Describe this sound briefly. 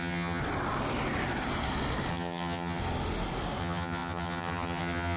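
Steady roadside traffic: cars and motorcycles passing close by on a multi-lane road, their engines and tyres blending into a continuous noise.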